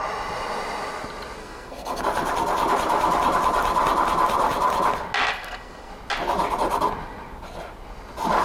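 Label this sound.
sharpening stone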